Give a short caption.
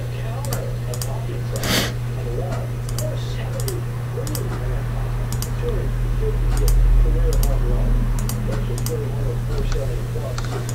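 Computer keyboard being typed on.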